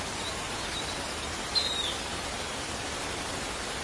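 Steady outdoor background hiss with a few short, high chirps from a small animal; the loudest is a brief falling chirp about two seconds in.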